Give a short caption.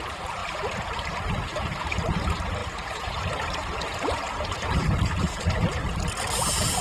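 Shallow stream running over a stony bed: a steady rush and trickle of water.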